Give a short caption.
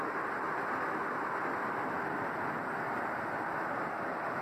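Steam-powered circular sawmill running: a steady mechanical din from the saw rig and log carriage.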